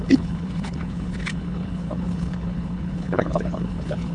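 Steady low background hum with a few light clicks and taps from hands handling a bare circuit board and laptop, including one sharper knock about a third of a second in.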